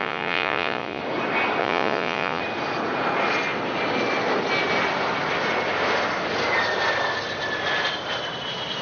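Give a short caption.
Bombardier Challenger 350 business jet's twin turbofans passing by.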